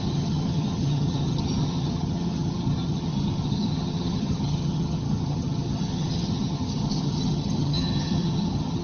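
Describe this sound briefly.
Eurostar high-speed electric train moving slowly along the platform: a steady low electric hum, with faint scattered clicks.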